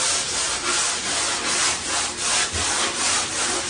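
3M 120-grit sanding sponge rubbed by hand over dry primer on a drywall wall, in quick back-and-forth strokes, about three a second. This is a light sanding between coats to knock down any specks or bubbles in the primer.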